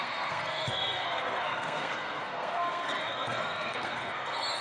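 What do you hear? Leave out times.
Busy indoor volleyball hall: many voices chattering and calling across the courts, short high sneaker squeaks on the sport-court floor, and volleyballs being hit and bouncing, all echoing in the large hall.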